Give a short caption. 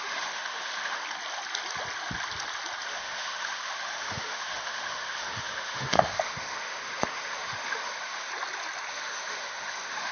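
Small forest river running over shallow riffles around a fallen log: a steady rush of flowing water.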